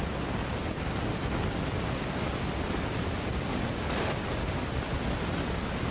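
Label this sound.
background noise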